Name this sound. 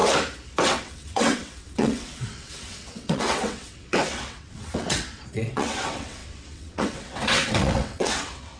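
cement mixing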